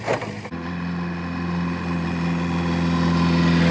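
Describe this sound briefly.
A JCB 3DX backhoe loader's diesel engine running and revving in several short cut clips.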